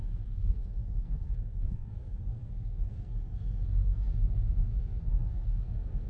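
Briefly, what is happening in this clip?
Low, steady rumble of a car driving, heard from inside the cabin.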